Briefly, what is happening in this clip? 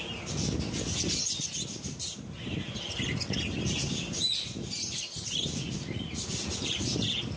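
A flock of hagoromo (helicopter) budgerigars chattering with short chirps and squawks over a lot of wing fluttering and rustling as they jostle at a millet spray.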